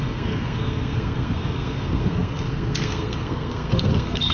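Steady low rumble of road and wind noise from a moving vehicle, with a couple of sharp clicks and a short high-pitched tone near the end.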